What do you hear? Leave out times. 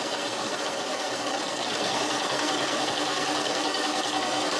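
Brother electric sewing machine running steadily while stitching fabric.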